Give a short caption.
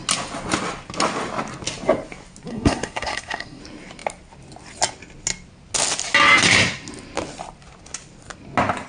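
Packaging being handled: irregular rustling and crinkling of plastic wrap.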